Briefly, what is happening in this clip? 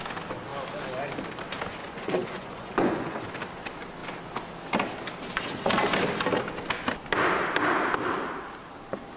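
Irregular sharp wooden knocks and clatter as canoe ribs and planking are worked and driven down into a birchbark canoe hull, with people talking in the background.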